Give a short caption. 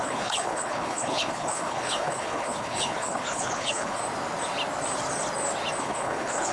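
Small birds giving many short, high chirps over a steady background hiss, with a thin high continuous tone behind them. A few sharp clicks stand out.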